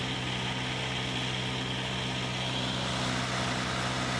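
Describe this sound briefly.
Morgan circular sawmill running steadily: its power unit drones at a constant speed with the saw blade turning.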